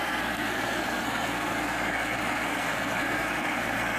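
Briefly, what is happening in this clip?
Baroness LM320AF ride-on four-wheel-drive front-deck mower running steadily while its deck cuts through tall grass.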